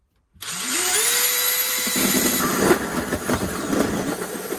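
Cordless drill with a hole saw spinning up with a rising whine about half a second in, then holding speed and biting into the trailer wall with a rough, chattering cutting noise.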